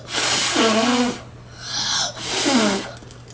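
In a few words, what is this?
blowing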